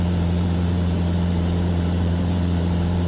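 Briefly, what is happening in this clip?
Cessna 150's four-cylinder Continental O-200 engine and propeller in flight, a steady, loud, low drone heard inside the cabin.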